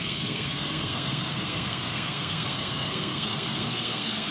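Modified pulling tractor at full throttle dragging the weight sled, its engines giving a loud, steady roar.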